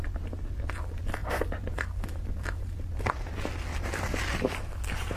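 Close-miked chewing and mouth sounds of a person eating soft cream cake, with many small clicks and brief squishy bursts in quick, irregular succession, over a steady low hum.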